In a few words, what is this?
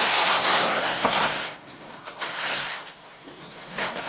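play tunnel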